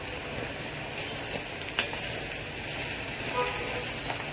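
Onions and garlic frying in coconut oil in a kadai, a steady sizzle, with one sharp click about two seconds in.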